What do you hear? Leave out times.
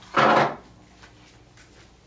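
Handling noises.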